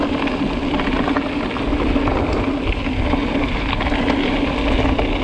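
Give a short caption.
Electric mountain bike being ridden: a steady motor hum over wind on the microphone and tyre rumble on the trail.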